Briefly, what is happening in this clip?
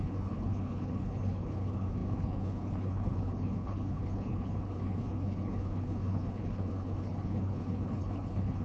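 John Deere-based high-clearance sprayer's diesel engine running steadily under load as the machine drives through the field, a constant drone with no change in pace.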